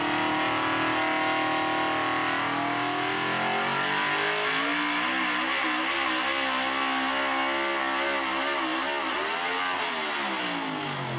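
Chevrolet square-body 4x4 pulling truck's engine at high revs under load as it drags a weight-transfer sled. The pitch wavers while held high, climbs briefly about nine and a half seconds in, then falls away steadily near the end.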